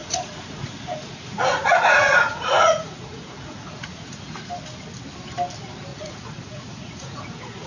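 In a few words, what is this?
rooster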